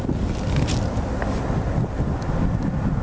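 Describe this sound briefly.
Wind buffeting the microphone, a steady low rumble with a few brief crackles, over a faint steady hum.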